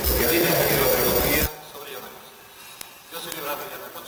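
Indistinct speech in a room, muddied by low-pitched noise, that cuts off abruptly before halfway. It is followed by a faint murmur and two soft clicks.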